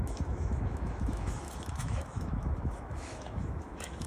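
Footsteps on a wet asphalt road, a run of irregular low thuds mixed with rumble from a handheld phone being carried along.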